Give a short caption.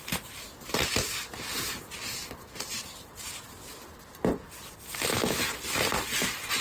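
Hands crumbling and squeezing clumps of crushed soap mixed with baking soda: irregular soft crunching and crackling in bouts.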